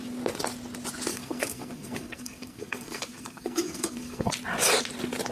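Close-up chewing of a soft black sesame cream bun: irregular wet mouth clicks and squishing, with a few sharper smacks. A faint steady hum runs underneath.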